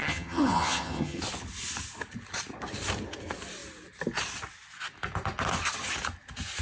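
Glossy photobook pages being turned and smoothed flat by hand: paper rustling and sliding, with a sharp tap shortly after the start and a cluster of crisp clicks about five and a half seconds in.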